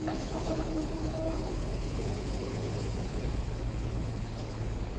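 Hong Kong double-decker electric trams rolling along street track with a steady low rumble. A steady pitched whine dies away within the first two seconds, and a sharp click comes about a third of a second in.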